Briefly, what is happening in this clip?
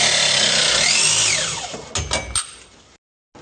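Battery-powered copper press tool crimping press fittings.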